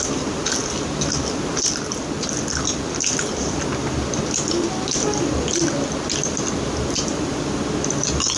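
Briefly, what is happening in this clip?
Close-miked chewing and biting of a seedless green grape and a blueberry, with many short, sharp wet mouth clicks scattered through.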